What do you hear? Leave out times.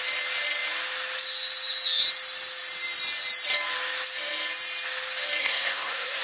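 Die grinder with a non-ferrous burr spinning up and grinding casting flash off an aluminium Turbo 400 transmission case.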